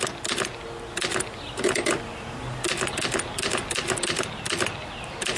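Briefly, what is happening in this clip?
Olivetti M40 manual typewriter typing.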